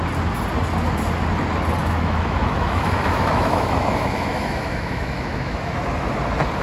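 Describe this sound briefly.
City street traffic: motor vehicles running on the road.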